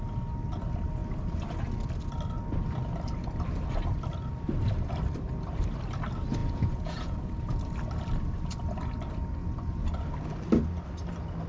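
Steady wind and water noise aboard a small drifting boat, with scattered small clicks and taps and one louder knock near the end.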